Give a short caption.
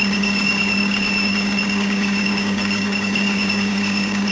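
Metal lathe running under power, turning a flange with the cutting tool throwing off long chips.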